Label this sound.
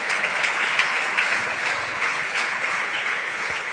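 crowd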